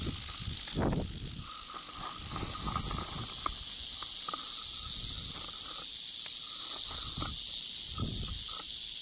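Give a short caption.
Prairie rattlesnakes rattling in defensive warning.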